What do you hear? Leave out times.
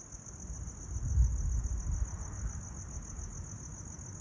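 Crickets trilling in a steady, high-pitched chorus.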